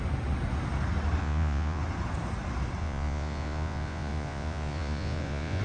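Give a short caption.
Road traffic: a steady outdoor rumble of vehicles, swelling now and then as one passes.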